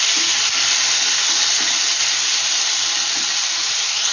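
Chopped tomatoes sizzling steadily in hot mustard oil in a non-stick kadhai, stirred with a wooden spatula that scrapes through the pan.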